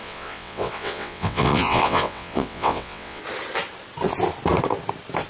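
Light knocks and clatter from small objects being handled, coming in a few short clusters with quiet between them, the loudest near the end.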